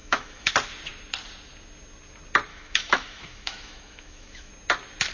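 Table tennis rally: the celluloid ball clicking sharply off the rubber-covered rackets and the table, about a dozen clicks at uneven spacing, some in quick pairs.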